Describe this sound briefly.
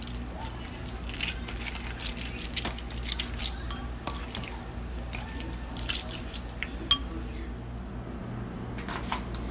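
Wet squishing and scattered small clicks as raw conch meat is rubbed and squeezed by hand with lime pieces in a glass bowl, with occasional clinks against the glass.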